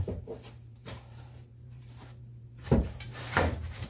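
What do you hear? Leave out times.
A long-handled mop with a fluffy head being worked over a tiled floor.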